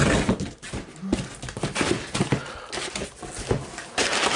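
Scissors cutting through packing tape on a cardboard box and the flaps being pulled open: an irregular run of clicks, scrapes and rustles. Near the end, kraft packing paper inside the box crinkles as a hand pushes into it.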